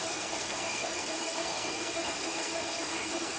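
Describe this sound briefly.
Horizontal band sawmill running as its blade saws through a log: a steady mechanical hum from the electric motor and spinning band wheels, with a constant high hiss of the cut.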